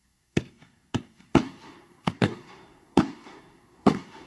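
Aerial fireworks shells firing and breaking: about seven sharp booms in quick succession, each trailing off in a rolling echo.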